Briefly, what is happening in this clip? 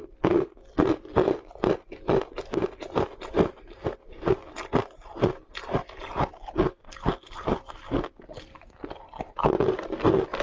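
Blue-dyed ice cubes being bitten and chewed.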